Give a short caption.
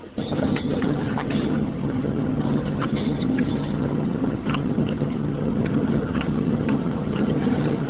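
Bosch Ascenta dishwasher starting its sanitize cycle.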